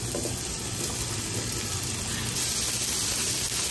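Diced potatoes sizzling in hot olive oil in a non-stick skillet, a steady hiss that grows brighter about two and a half seconds in. A single sharp click near the end.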